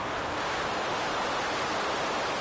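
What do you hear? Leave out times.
Steady rush of wind over the microphone of a camera on a moving scooter, with the scooter's engine and tyre noise blended underneath.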